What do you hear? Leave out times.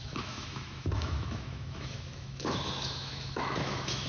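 Tennis rally on an indoor hard court.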